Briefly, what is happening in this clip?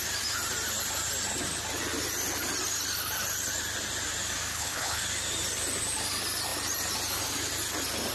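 Several Traxxas Slash electric short-course RC trucks racing, their motors whining in overlapping rising and falling glides as they speed up and pass.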